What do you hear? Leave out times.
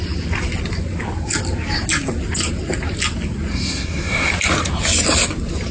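Close-miked chewing and wet mouth clicks of a person eating rice and tomato stew by hand.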